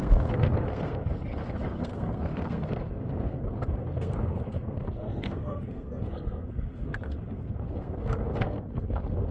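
Wind buffeting the microphone, with a few sharp clicks of loose stones knocking together as they are lifted and stacked onto a dry-stone wall.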